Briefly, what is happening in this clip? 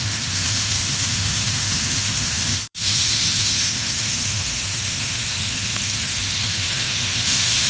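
Two steaks sizzling steadily as they sear in hot fat in a skillet.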